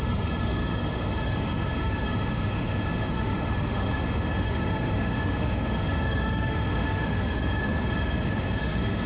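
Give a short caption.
Helicopter in steady cruising flight heard from inside the cabin: a constant low rotor and engine drone with a steady high turbine whine over it.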